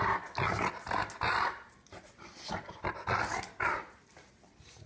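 Rottweiler huffing and snorting in a run of short, noisy breaths, about two a second, that die away after about four seconds: the snuffling that goes with its teeth-baring 'smile'.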